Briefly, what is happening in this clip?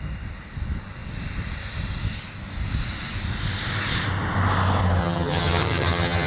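Small propeller aircraft landing.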